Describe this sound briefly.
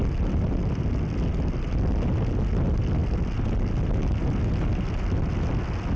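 Steady, loud wind and road rumble picked up by a small action camera mounted low on a moving bicycle, with a few sharp knocks from bumps in the road.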